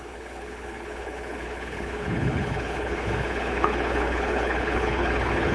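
Steady low hum with a hiss over it, growing slowly louder.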